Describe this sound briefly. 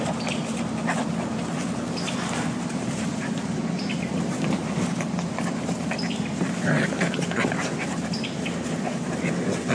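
Eight-week-old puppies play-fighting, mostly quiet, with a few brief puppy sounds scattered through.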